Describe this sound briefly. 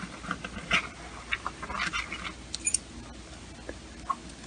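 Metal key scraping back and forth across a tempered-glass screen protector under increasing pressure, in faint, irregular scraping strokes.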